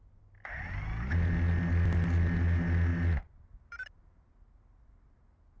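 FPV quadcopter's brushless motors spinning up with a rising whine about half a second in, running steadily and loudly at idle for about two and a half seconds, then cutting off suddenly as they are disarmed. A brief high chirp follows shortly after.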